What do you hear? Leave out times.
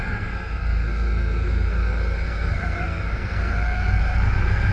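Go-kart engine heard from onboard, running continuously and rising and falling in pitch as the kart accelerates and slows through the corners, over a heavy low rumble.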